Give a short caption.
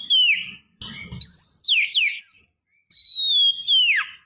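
Female Oriental magpie-robin (kacer) calling.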